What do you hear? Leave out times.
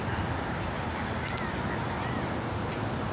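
Chorus of crickets or similar insects, a steady high-pitched trill with a slight pulse, over low outdoor hiss.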